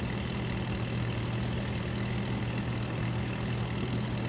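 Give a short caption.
Boat engine idling steadily at low speed, an even low hum.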